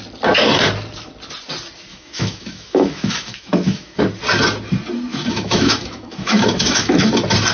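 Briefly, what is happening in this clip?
Hand plane taking repeated strokes along the edge of a spruce board while squaring it up, each stroke a short rasping swish of a shaving being cut, with brief pauses between runs of strokes.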